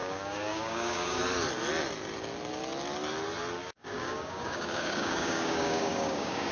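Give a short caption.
Ducati MotoGP race motorcycles' V4 engines running on the track, their pitch sliding down and up as the bikes pass.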